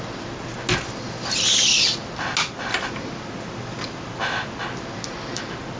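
Handling sounds as a flexible tape measure is uncoiled and laid out on a table: a click about half a second in, a brief hissing rustle, a sharp tap, then a few light ticks.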